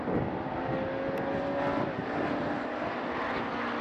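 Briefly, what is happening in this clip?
Modsport racing cars accelerating hard from a race start, several engines at full throttle at once.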